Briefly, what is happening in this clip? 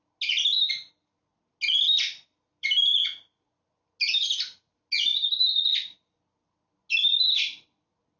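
A cockatiel vocalizing.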